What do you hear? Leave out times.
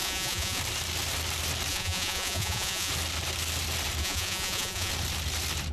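Heavy rain pelting a car's windshield and roof, heard from inside the moving car over a steady low road and engine rumble.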